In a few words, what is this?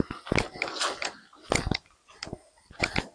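footsteps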